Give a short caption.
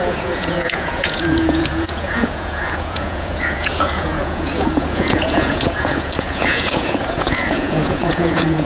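Close-miked eating sounds of rice and chicken eaten by hand: chewing and lip smacking, with many sharp wet mouth clicks. Faint voices sound in the background.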